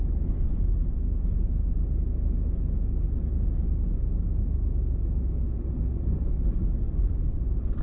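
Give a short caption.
Steady low rumble of a truck's engine and tyres heard from inside the cab as it drives slowly along a snow-covered road, with a few faint knocks.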